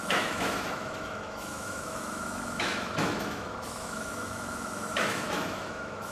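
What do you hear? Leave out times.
A heavy hand-made marking tool, a drum-shaped container hung on chains, swinging like a pendulum across paper on a concrete floor.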